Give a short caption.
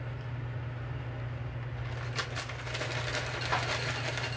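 Clattering and clicking from a ceramic bowl and utensils as toppings, noodles and ice cubes are put in, in three bursts over a steady low hum.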